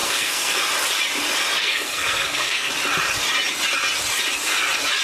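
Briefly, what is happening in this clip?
Hot oil sizzling steadily in a large iron kadai of frying dried red chillies as spice powder is tipped in, with an iron spatula scraping the pan as it is stirred.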